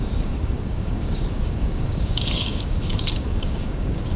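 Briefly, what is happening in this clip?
Brown bear clawing and rubbing against a birch trunk.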